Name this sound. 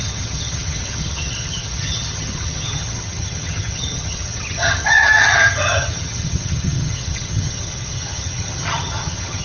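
rooster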